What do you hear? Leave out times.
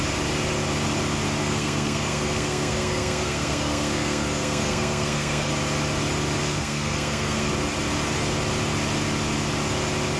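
A boat's engine running steadily at a constant pitch, heard from on board.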